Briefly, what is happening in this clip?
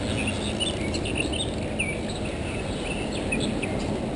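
Outdoor pond-bank ambience.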